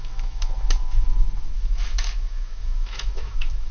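LEGO plastic pieces being handled and pressed together: a few scattered light clicks, with a slightly longer rattle about two seconds in, over a steady low hum.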